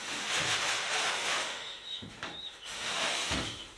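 Loose wood-shaving bedding being tipped out of its bale and spread across a plywood floor: a dry, hissing rustle in several waves. Brief high peeps from chicks come through, mostly in the middle.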